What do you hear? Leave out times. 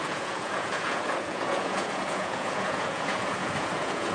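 Heavy rain falling steadily in a storm, an even hiss with scattered drop ticks.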